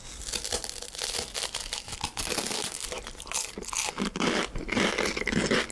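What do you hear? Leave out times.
Close-miked crunching and chewing of a chocolate-coated wafer ice cream cone, crisp bite after bite.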